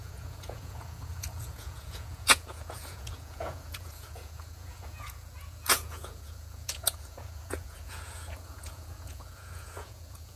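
A person eating with his hands: chewing and mouth sounds with a few sharp smacking clicks, over a steady low hum.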